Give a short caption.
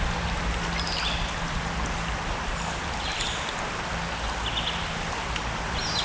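Creek water flowing and rippling, with a low rumble underneath.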